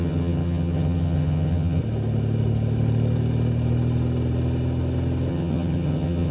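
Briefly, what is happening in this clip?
BMW motorcycle engine running steadily while riding at motorway speed.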